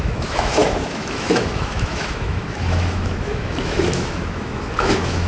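Someone wading through shallow seawater, with a few short splashes of the legs in the water over a steady wash of water, and a low wind rumble in the second half.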